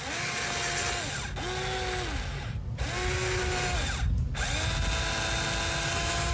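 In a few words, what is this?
RC excavator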